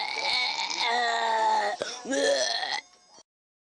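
A man's voice making drawn-out, strained retching and vomiting sounds: one long heave, a brief break about two seconds in, then a second, shorter heave that cuts off about a second later.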